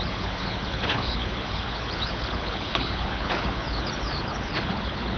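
Kei truck engine idling steadily, heard from inside the cab, with a few sharp ticks of rain on the body.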